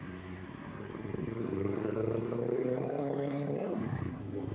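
Toyota Sienta's 1.5-litre petrol engine being revved: the revs climb about a second in, hold high, drop briefly just past four seconds, then rise again.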